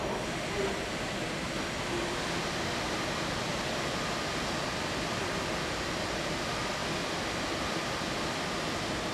Limburg Süd, ICE Bahnhof / station - Zug Ankunft / train arrival
ICE aus Frankfurt kommt an.
Der Bahnhof Limburg Süd liegt in der Nähe der mittelhessischen 36.000-Einwohner-Kreisstadt Limburg auf dem Eschhöfer Feld-Gebiet des Limburger Stadtteils Eschhofen beim Streckenkilometer 110,5 der Schnellfahrstrecke Köln–Rhein/Main [...]Durchfahrende ICE können den Bahnhof darauf ohne Geschwindigkeitsverminderung mit bis zu 300 km/h passieren.
ICE from Frankfurt arrives.
The station is served by regular InterCityExpress services. Due to Limburg's relatively small size, passenger traffic is rather low, although commuters to Frankfurt am Main value the fast connections. Some 2,500 people use the station daily. The station has four tracks in total, of which two are equipped with a platform and two allow through trains to pass the station unobstructed at speeds of up to 300 km/h. Track one's platform, used by trains to Frankfurt, Mainz and Wiesbaden, also houses the ticket office. A bridge connects it to track four, which is used by trains going to Köln.
Limburg an der Lahn, Germany, August 2009